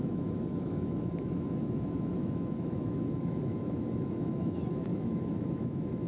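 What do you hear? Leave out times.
Steady cabin noise of a jet airliner in cruise flight: a low, even rush with a faint steady whine.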